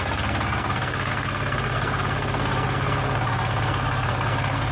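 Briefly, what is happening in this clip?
Single-cylinder air-cooled WEIMA WM178FE diesel engine of a Motor Sich MB-6DE walk-behind tractor running steadily while the tractor is driven and its gears are checked.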